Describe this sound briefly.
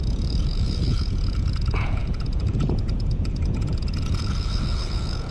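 Small boat's outboard motor running steadily, with a faint whine over heavy wind rumble on the microphone.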